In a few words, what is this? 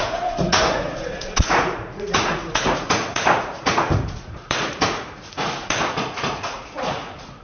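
airsoft gun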